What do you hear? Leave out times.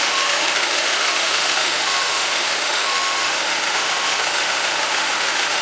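Yale forklift's engine running steadily while it holds the load in position.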